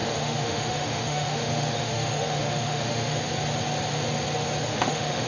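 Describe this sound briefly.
Steady whirring hum of an electric fan, with an occasional faint click.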